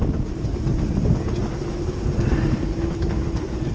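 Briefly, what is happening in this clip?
Wind buffeting the microphone over the rush and slap of waves breaking along a heeled sailing yacht's hull.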